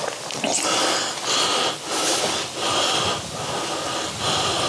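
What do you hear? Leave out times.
A person breathing close to the microphone, one noisy breath after another at an uneven pace.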